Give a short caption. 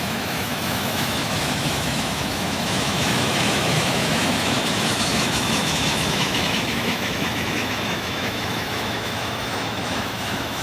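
Freight train of autorack cars rolling past: a steady rumble of steel wheels on rail.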